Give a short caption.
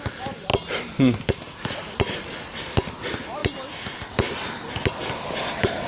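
A basketball being dribbled on a hard court: a long run of sharp, quick bounces at an uneven pace, with a few short vocal sounds between them.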